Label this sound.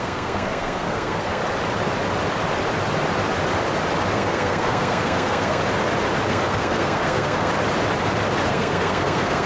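waterfall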